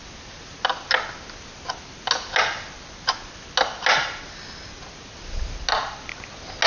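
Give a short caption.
Nyloc nut being tightened onto a carriage bolt with a 9/16-inch wrench.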